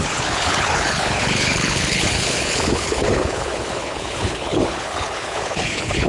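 Street and road noise heard from a moving cycle rickshaw, with wind on the microphone and a motorbike passing. A few short knocks and rattles cut through it, the loudest about five and a half seconds in.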